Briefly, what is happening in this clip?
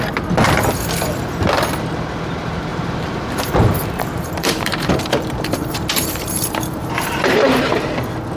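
Scattered knocks, clunks and rattles of household items being handled and loaded into a car.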